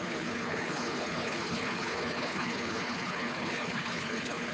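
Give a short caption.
Dense, slow-moving city street traffic: idling and creeping car engines blend into an even drone, over a steady low engine hum.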